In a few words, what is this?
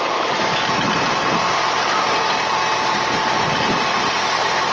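aircraft engine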